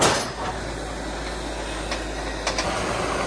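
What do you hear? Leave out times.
Bobcat T300 compact track loader's diesel engine running as it works, carrying logs on its forks, with a few short knocks.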